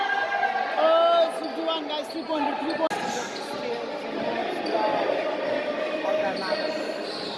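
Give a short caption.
Basketball bouncing on an indoor court during live play, with players and spectators shouting and calling out throughout, echoing in a large hall.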